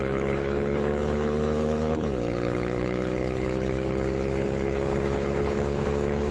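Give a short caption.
KRY 200 dirt bike engine pulling hard through the gears, geared with a 14-tooth front and 40-tooth rear sprocket.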